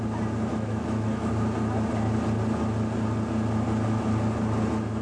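Tour boat's engine running steadily under way: a low, even hum over a steady rushing noise.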